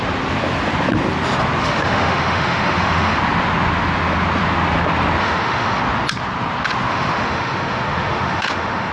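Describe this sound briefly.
A folding steel pocket stove being unpacked and unfolded: scattered sharp clicks and light metal clinks as its panels are opened out and the stove and fuel-tablet box are set down on a wooden table.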